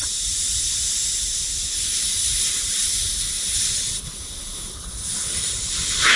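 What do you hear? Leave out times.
Air hissing steadily out of a punctured ATV tyre through the hole being plugged, the tyre leaking.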